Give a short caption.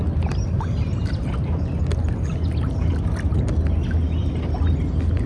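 Small waves lapping and splashing against the side of a small boat, many irregular little splashes over a steady low rumble.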